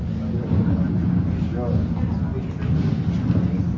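Crowd chatter in a large gallery: many visitors talking at once, a steady murmur with now and then a single voice rising out of it, no words clear.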